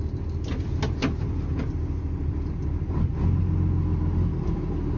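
Mercedes-Benz 1620 truck's six-cylinder diesel engine running at idle, heard from inside the cab, with a few short clicks about half a second in. The engine note grows louder about three seconds in.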